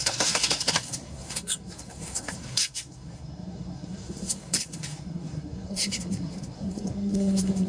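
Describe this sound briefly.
Manual 20-ton hydraulic shop press being worked to straighten a bowed steel buffer beam: scattered clicks and knocks from the press and the steel, over a steady low hum.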